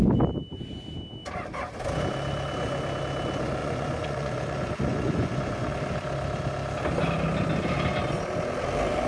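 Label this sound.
skid steer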